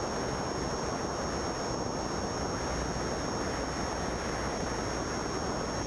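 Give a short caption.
Radio-controlled helicopter in flight, heard from its onboard camera.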